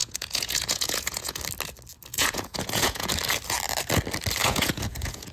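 Foil wrapper of a basketball trading card pack torn open by hand, crinkling and crackling in a dense run that dies down near the end.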